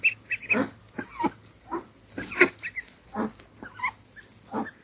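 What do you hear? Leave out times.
Indian Runner ducklings pecking at lettuce from a hand: a quick, irregular run of short sounds from their bills and throats.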